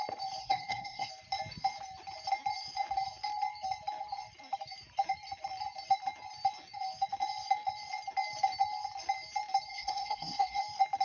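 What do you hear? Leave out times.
Bells on walking horses ringing continuously, a steady metallic ring with many irregular clanks as the animals step along.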